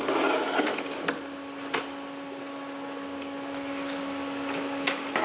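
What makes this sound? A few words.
welder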